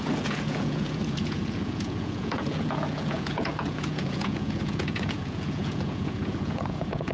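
Boat's engine idling with a steady low hum, with scattered sharp clicks and knocks throughout.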